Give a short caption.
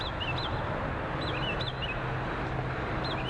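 Steady rush of interstate highway traffic, with a bird chirping over and over in quick runs of short high notes.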